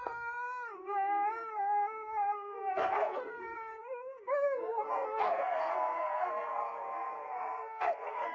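Two huskies howling. One long wavering howl comes first, then short yowling calls about two and a half seconds in. From about halfway the two dogs howl together, their voices overlapping.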